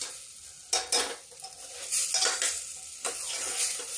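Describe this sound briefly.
Slotted metal spoon scraping and clanking against the inside of a pressure cooker as rice is stir-fried in a little oil, over a faint sizzle.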